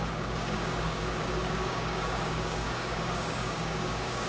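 Steady electric hum and hiss of a homemade smoke machine's air pump, pushing smoke down a line into a small two-stroke engine's spark plug hole for a smoke and leak test. A single sharp click near the end, after which the hum drops away.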